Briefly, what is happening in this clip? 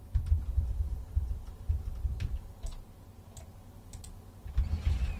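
Scattered clicks of a computer mouse and taps on keyboard keys while modelling.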